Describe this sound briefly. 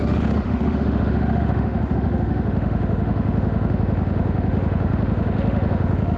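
Yamaha V-Star 650 bobber's V-twin engine running during city riding.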